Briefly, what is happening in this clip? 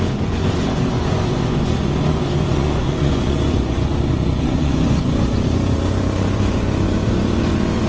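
An engine running steadily.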